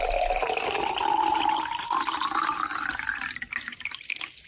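Wine poured into a glass: a splashing pour whose pitch rises steadily as the glass fills, trailing off near the end.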